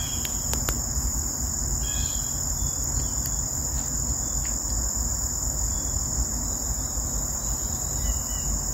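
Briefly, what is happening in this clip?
Steady high-pitched chorus of insects such as crickets.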